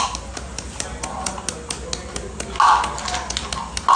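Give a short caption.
Hand tapping a stainless-steel mesh sieve held over a bowl to sift cocoa powder: irregular light metallic taps and clicks.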